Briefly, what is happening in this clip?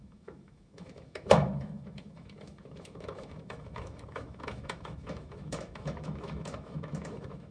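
Quick metallic clicks and rattles of a screwdriver and screws being worked while a replacement draft inducer motor is fastened into a furnace.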